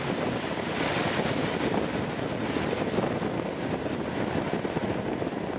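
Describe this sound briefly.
Diesel-hauled passenger train running along the track, heard from an open coach window: a steady rumble of wheels on rails mixed with rushing air, with a sharp clack now and then and a few faint high squeals from the wheels on the curve.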